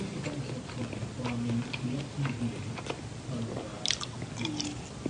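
Soft close-up chewing and biting, with wet mouth clicks and smacks, as a boiled small red potato from a seafood boil is eaten; a bite lands about four seconds in.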